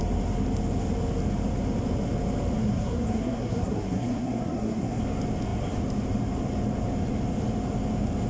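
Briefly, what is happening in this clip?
Scania OmniCity 12 m diesel city bus heard from inside the passenger cabin: the engine runs steadily with its cooling fan engaged, a steady whine over the low drone.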